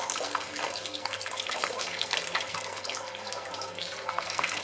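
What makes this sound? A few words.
water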